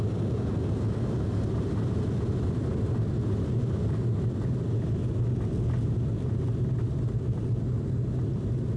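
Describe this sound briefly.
Cabin noise of a De Havilland Canada Dash 8 Q400 turboprop at takeoff power: a loud, steady, deep propeller drone over a rumble of engine, airflow and tyres as the airliner rolls down the runway, lifts off and climbs.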